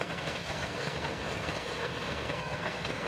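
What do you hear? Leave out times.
Covered hopper cars of a long freight train rolling past at trackside, a steady, loud and unbroken noise of steel wheels on the rails.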